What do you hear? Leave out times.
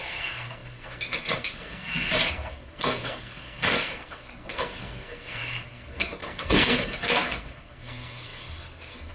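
Heavy breathing between exercises, with scattered metallic clanks and knocks of home-gym equipment being handled and moved.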